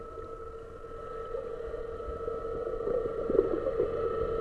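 Steady underwater hum of a boat engine carried through the water, holding two constant tones, with light crackling and a few soft knocks near the end.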